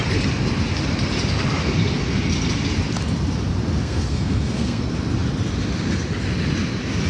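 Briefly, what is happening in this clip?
Norfolk Southern freight train's cars rolling past at speed: a steady heavy rumble with wheels clattering on the rails.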